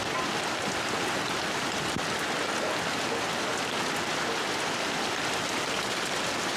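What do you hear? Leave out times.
Steady heavy rain pattering on leaves and on a pond's surface, a dense, even hiss of drops.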